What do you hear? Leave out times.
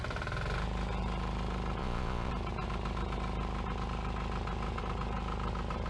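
A cold 178F Yanmar-clone single-cylinder air-cooled diesel engine being electric-started with the compression release held.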